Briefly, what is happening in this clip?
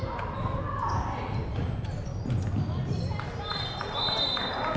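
Basketballs bouncing on a wooden gym floor amid indistinct players' shouts and chatter, echoing in a large sports hall, with short high squeaks now and then.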